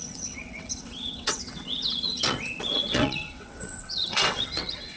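Small birds chirping repeatedly, with several sharp knocks and clanks, the loudest about three seconds in and again just after four seconds, over a faint steady low hum.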